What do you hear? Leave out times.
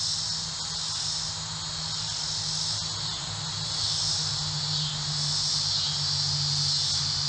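Chorus of insects in the creekside trees.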